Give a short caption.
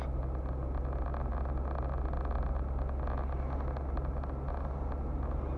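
Steady engine and road noise of a car driving, heard inside the cabin.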